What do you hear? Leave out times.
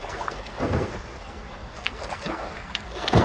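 Kayak on a shallow river riffle: water rushing and splashing around the hull in uneven bursts, with a few dull thumps.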